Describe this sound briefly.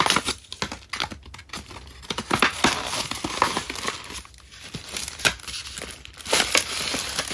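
Plastic and paper packaging crinkling, rustling and tearing in irregular bursts as cellophane-wrapped craft embellishments are handled and pulled out of a box.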